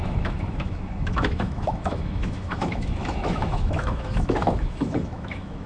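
Wind rumbling on the microphone while choppy water laps against the hull of a small fishing boat, with scattered irregular knocks and splashes.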